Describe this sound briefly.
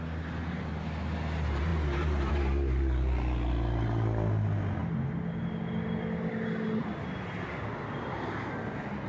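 Car engines running and pulling away, their pitch rising and falling as the cars move off and go past.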